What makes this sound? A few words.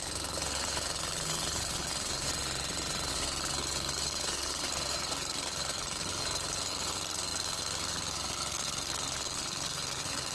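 demolition hammer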